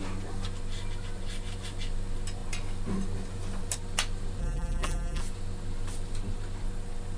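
Scattered light metal clicks and taps as an air rifle's barrel is handled and fitted to its action, the two sharpest close together about four seconds in, over a steady low hum.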